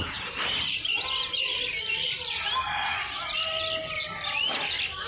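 Birds chirping in the background: many short, quick chirps and calls that rise and fall in pitch, overlapping one another.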